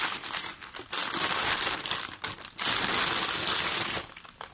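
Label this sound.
plastic bag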